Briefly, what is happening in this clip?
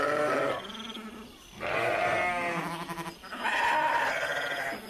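Sheep bleating over and over: about a dozen separate, wavering calls of differing pitch, with short pauses between them.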